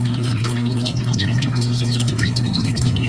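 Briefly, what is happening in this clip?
Aquarium water trickling and bubbling as a dense patter of small drips, over a steady low hum from the tank's equipment.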